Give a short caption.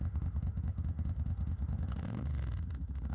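Yamaha Stryker's V-twin engine idling with an even pulsing beat.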